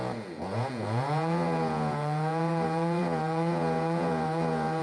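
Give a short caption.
Petrol chainsaw cutting through a tree branch.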